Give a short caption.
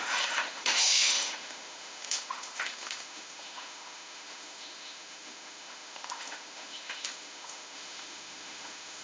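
Metal ladle clinking and scraping against a stainless steel soup pot and a porcelain bowl as soup is served, in scattered sharp clinks.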